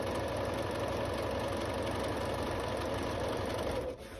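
Singer C5655 computerised sewing machine running a straight stitch at a steady speed, stopping about three and a half seconds in.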